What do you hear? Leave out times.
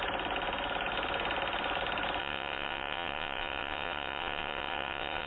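A steady mechanical drone made of many fixed tones, running evenly with no rise or fall.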